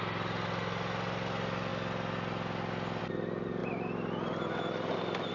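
Zero-turn riding lawn mower's engine running steadily at a constant throttle.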